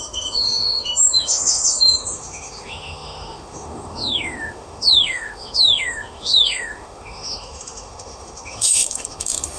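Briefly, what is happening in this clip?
Songbirds calling: repeated short, high chirps and downward-sweeping whistles, over a steady low background hiss.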